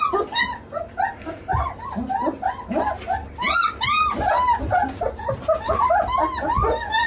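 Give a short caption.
A litter of three-week-old Romanian Mioritic Shepherd puppies whining and yelping at feeding time.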